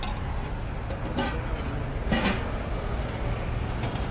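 Steady rumble of road traffic, with a few short metallic clinks and scrapes of a serving spoon against steel pots; the loudest comes a little past halfway.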